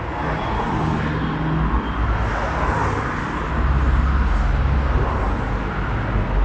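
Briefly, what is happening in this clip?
City street traffic.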